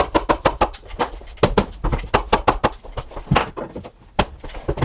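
Rapid, uneven string of sharp knocks from a mallet striking a pneumatic hardwood flooring nailer as it drives nails into the boards, with a short pause about three and a half seconds in.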